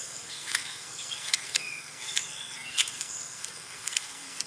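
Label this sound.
outdoor ambience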